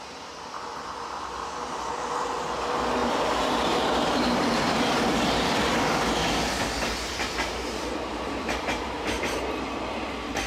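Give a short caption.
JR Freight EH500 electric locomotive hauling a container freight train past.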